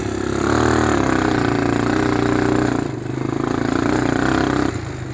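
Engine of an open off-road vehicle running under way, with a steady pitch that briefly drops about two and a half seconds in and eases off near the end, over wind noise.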